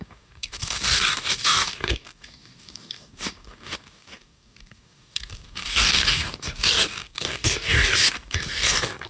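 A person biting into and chewing watermelon, with juicy crunching. There is one burst about half a second in, small clicks through the middle, and a longer run of several crunches from about five and a half seconds in.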